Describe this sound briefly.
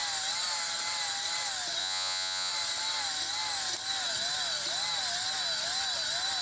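Drill spinning a spring-loaded stone cylinder hone in the oiled bore of a cast-iron cylinder jug, the stones scraping the cylinder wall as the hone is stroked up and down.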